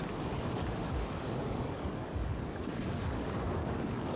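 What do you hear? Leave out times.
Surf washing onto a sandy beach, a steady rushing noise, with wind gusting on the microphone.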